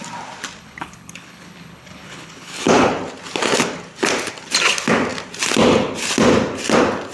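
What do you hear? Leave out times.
Clear plastic wrapping on a parcel being crinkled and brown packing tape being pulled and torn off by hand.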